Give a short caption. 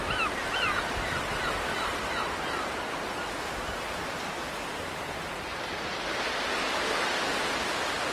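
Ocean surf.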